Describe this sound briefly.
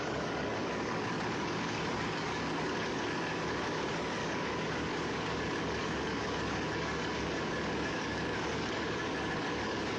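Heavy diesel engines running steadily at close range, from a truck and skid-steer loaders, with small shifts in engine note but no pauses.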